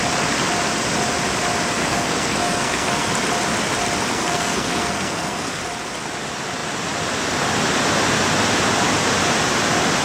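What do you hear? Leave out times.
Steady rushing of a swollen, muddy river in full flood after torrential rain.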